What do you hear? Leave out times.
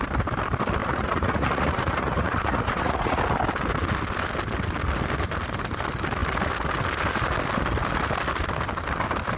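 Steady wind rush and road noise from a moving motorcycle, with the engine running underneath.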